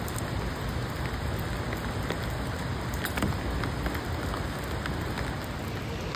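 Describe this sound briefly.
Rain falling: a steady hiss with scattered sharper drops.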